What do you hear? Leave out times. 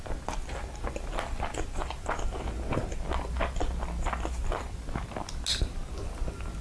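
A person biting and chewing a deep-fried chicken lollipop, a continuous run of small sharp mouth clicks and chewing noises.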